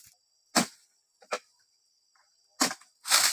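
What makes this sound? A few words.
harvesting chisel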